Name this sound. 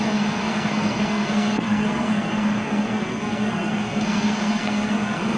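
ice skates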